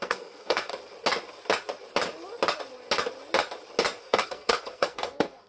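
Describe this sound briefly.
CCM Ribcor Trigger 4 Pro composite hockey stick blade tapping a green training puck back and forth on plastic dryland tiles.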